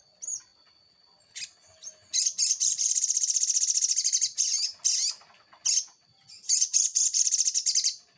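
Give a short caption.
Brown-throated sunbird (sogon) singing.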